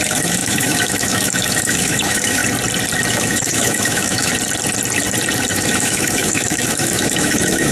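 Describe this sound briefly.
Aquarium air bubbler running, a steady stream of bubbles giving a continuous fizzy bubbling and trickling of water.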